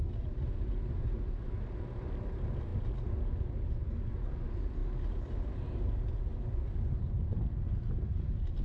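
Steady low rumble of wind and tyre noise on a bike-mounted action camera's microphone while riding along a paved street.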